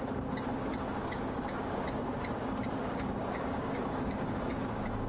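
Semi truck's diesel engine idling steadily, heard from inside the cab, with a light regular ticking about four times a second over the hum.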